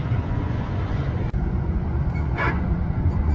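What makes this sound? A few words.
bus engine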